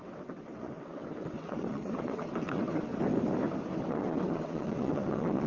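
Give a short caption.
Mountain bike rolling fast down a rough gravel dirt road.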